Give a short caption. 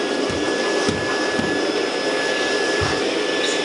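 Canister vacuum cleaner switched on.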